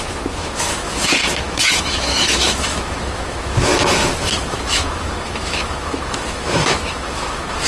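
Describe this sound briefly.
Small handling noises as a thin wire and a crocodile-clip test lead are fiddled with on a circuit board: a handful of sharp clicks.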